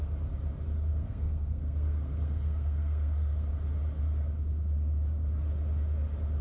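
Steady low drone of the Queen Beetle high-speed ferry under way at sea, heard inside the passenger cabin.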